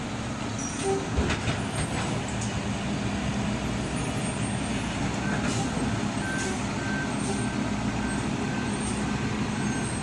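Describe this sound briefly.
Automated side-loading recycling truck's diesel engine running as it backs up.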